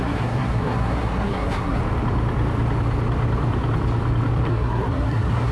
In the fishing port
Zoom H2n MS+XY